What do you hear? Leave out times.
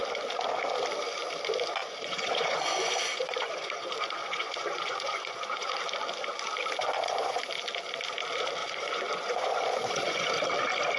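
Underwater sound on the camera: a steady hiss full of fine crackling clicks.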